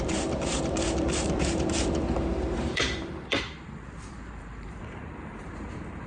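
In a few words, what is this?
disc sander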